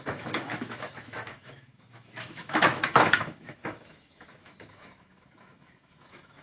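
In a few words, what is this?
sheep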